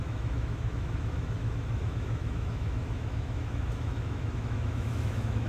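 Steady low hum with an even hiss underneath, unchanging and with no distinct events: background room tone inside the truck's cab.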